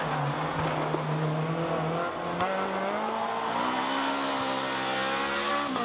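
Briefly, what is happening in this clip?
Renault Clio rally car engines revving hard as the cars run one after another. The pitch climbs steeply through each gear and drops sharply at each upshift, falling away again under braking.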